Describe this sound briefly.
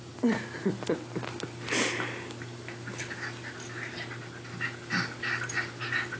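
A miniature pinscher and a sphynx kitten play-wrestling: scuffling, with short breathy, wheezy sounds from the dog.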